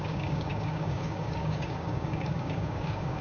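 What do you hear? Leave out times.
Minced garlic and chopped chilies sizzling in hot oil in a wok, frying until fragrant, stirred with a metal spatula that scrapes and clicks against the wok now and then.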